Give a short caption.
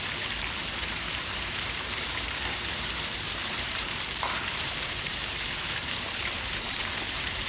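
Steady, even hiss of outdoor background noise.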